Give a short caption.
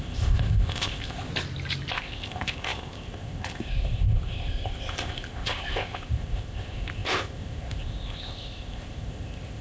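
Small water sounds around a boat on a lake: dripping and lapping, with scattered light clicks and ticks of fishing tackle over a steady low hum.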